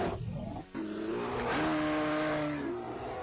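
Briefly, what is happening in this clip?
Loud, drawn-out bear roars.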